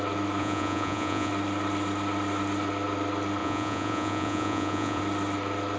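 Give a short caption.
Drilling machine running steadily at about 500 rpm while a 1.5 mm bit bores through the head of a steel socket-head cap screw: an even hum with several steady tones that does not change.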